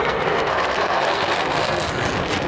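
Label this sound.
jet aircraft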